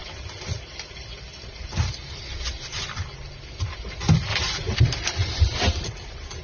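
Filleting knife ticking and scraping along the bones of a pollock as the fillet is cut free, with scattered soft knocks; the two sharpest knocks come about four and a half seconds in.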